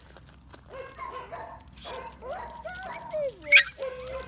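Bull terrier puppies yapping and whining in short, high, excited calls that slide up and down in pitch, with one sharp squeal about three-quarters of the way through, the loudest sound.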